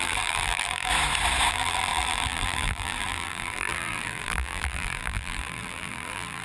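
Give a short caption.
KTM SX350F motocross bike's 350 cc single-cylinder four-stroke engine revving up and down again and again while racing over the track, with scattered sharp knocks from the bumps.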